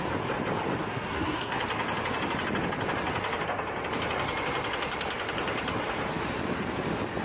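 Heavy eight-wheel dump truck's diesel engine running as the truck drives, with a fast, even clatter through the middle of the sound.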